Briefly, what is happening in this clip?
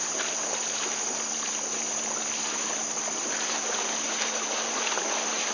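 A steady high insect chorus runs throughout, over water sloshing and splashing as a person moves through flood water.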